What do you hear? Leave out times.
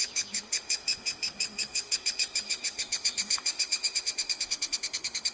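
Eurasian three-toed woodpecker nestlings begging for food from the nest cavity.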